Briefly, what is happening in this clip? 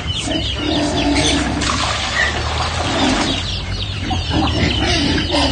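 A flock of ducks and chickens feeding on scattered feed: many quick pecking clicks on the ground mixed with soft clucking calls.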